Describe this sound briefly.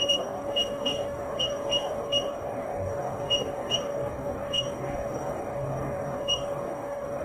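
FeelElec FY6900 function generator giving a short, high beep with each click of its adjustment knob as the frequency is stepped.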